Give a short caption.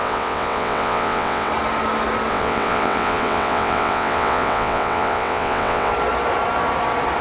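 Meitetsu express train running, heard from inside the carriage: a steady wheel-and-rail running noise with several faint whining tones that slowly rise in pitch, getting a little louder as it goes.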